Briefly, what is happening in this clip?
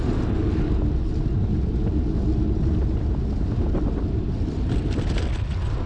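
Wind rushing over a bike-mounted action camera's microphone and road rumble from a bicycle riding along city streets.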